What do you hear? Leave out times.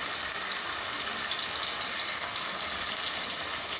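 Marinated mutton pieces sizzling and crackling as they shallow-fry in a little hot oil in a pan.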